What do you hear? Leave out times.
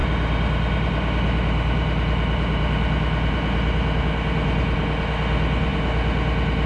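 John Deere 4555 tractor's six-cylinder diesel engine running steadily while its hydraulics unfold the wings of a John Deere 635 disk harrow.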